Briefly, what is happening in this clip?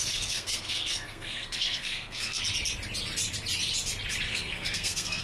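A flock of budgerigars chattering, a dense, continuous twittering of rapid high chirps and squawks.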